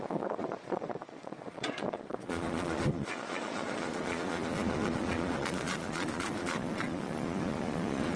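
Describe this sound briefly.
Food being grated by hand on a metal box grater: a long run of quick, rasping strokes.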